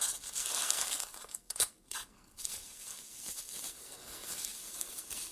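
Bubble wrap crinkling and rustling as a wrapped figurine is pulled out of its polystyrene foam insert, with a sharp click about one and a half seconds in. The rustling is louder at first, then softer while the wrapped figure is handled.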